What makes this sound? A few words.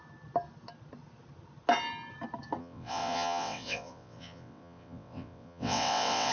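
water tap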